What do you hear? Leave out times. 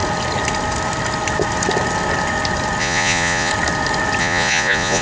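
Underwater ambience: a steady hum of several held tones.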